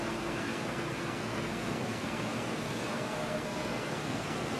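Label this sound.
noise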